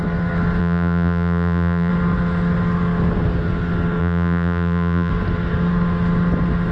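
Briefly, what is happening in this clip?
Outboard motor of an inflatable boat running steadily at an even speed, with wind on the microphone.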